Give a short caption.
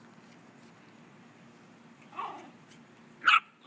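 Small dog barking during play.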